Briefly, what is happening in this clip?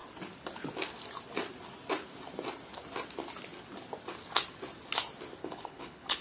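Chewing a mouthful of crispy fried chicken, the breaded coating giving a run of irregular crunches.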